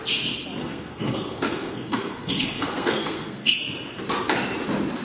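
Squash rally: the ball struck by rackets and smacking off the walls in a string of sharp hits, roughly one every half second to a second, with shoes squeaking on the wooden court floor between the shots.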